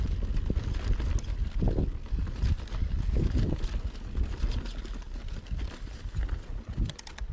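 Yeti SB6c mountain bike riding fast down a rough dirt and rock trail: a heavy, gusting rumble of wind on the microphone with rattling and knocks from the bike over the rough ground. A few sharp clicks near the end as the rumble eases.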